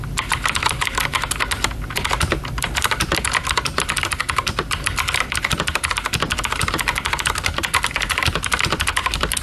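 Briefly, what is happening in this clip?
AKKO MX300 TKL mechanical keyboard with Akko's own blue clicky switches being typed on continuously, close to the microphone: a fast, dense run of clicky keystrokes with a few short pauses. The sound is not too loud for blue switches.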